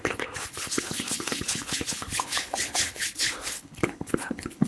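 Fast ASMR mouth sounds close to the microphone: rapid wet clicks and pops, with a run of quick breathy hissing strokes, about five a second, through the middle.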